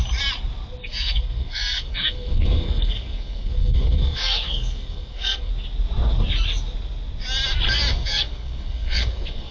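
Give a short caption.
Grackles calling.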